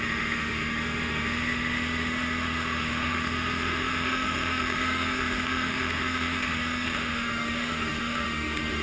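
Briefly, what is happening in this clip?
Can-Am Outlander 800 Max ATV's V-twin engine running under throttle on the move.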